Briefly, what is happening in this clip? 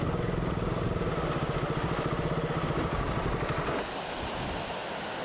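Motorcycle engine running as the bike rides along.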